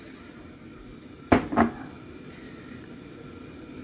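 Two quick knocks against a cooking pot, about a third of a second apart, as onions are added to it, against low room tone.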